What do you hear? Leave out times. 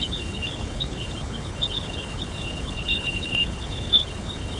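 Jupiter's radio emissions, recorded by a spacecraft and converted to sound: a steady hiss with a continuous high band of short flickering chirps over a faint steady tone.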